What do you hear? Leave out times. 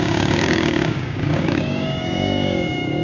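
Kawasaki KLX110 pit bike's small single-cylinder four-stroke engine revving as it is ridden round a dirt track, its pitch rising and falling over and over with the throttle.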